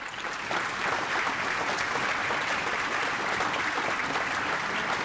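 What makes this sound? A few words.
applause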